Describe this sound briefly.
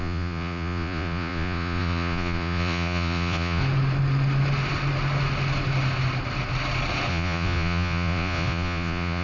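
Snowmobile engine running steadily under way, with a hiss from the track and wind.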